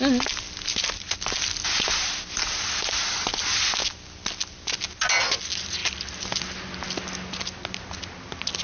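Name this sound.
footsteps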